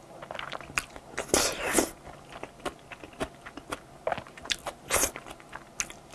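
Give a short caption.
Close-up eating sounds of a person taking in and chewing mouthfuls of ribbon pasta in a thick truffle cream sauce.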